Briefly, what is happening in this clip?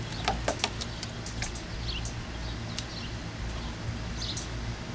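Water splashing and trickling in scattered little bursts as a Minn Kota electric trolling motor's propeller churns the surface beside an aluminum jon boat, over a steady low rumble of wind on the microphone.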